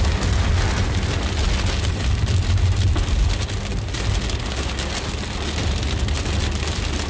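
Heavy rain pelting a moving car's windshield and roof, a dense patter of drops over the low rumble of tyres on the wet road, heard from inside the car.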